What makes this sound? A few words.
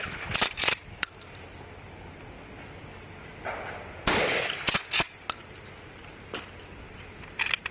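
shotgun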